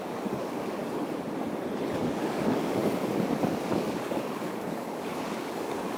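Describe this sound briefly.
Sea waves washing on a rocky shore, with wind on the microphone: a steady rushing that swells and eases gently.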